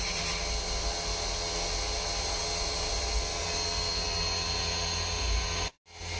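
CNC milling-machine spindle running with a small end mill cutting an aluminium workpiece: a steady whine with several held tones over a low hum. The sound breaks off for a moment about five and a half seconds in and resumes.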